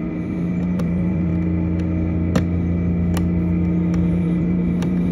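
A few faint clicks of a small flat-head screwdriver working a screw on a plastic screw-terminal block as a wire ferrule is clamped in, over a steady background hum.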